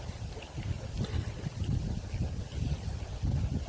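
Wind buffeting the camera's microphone, a low, uneven rumble that rises and falls in gusts.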